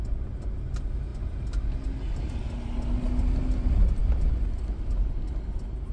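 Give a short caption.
Car driving on city streets: steady low rumble of tyres and engine.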